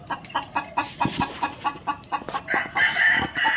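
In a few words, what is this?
chicken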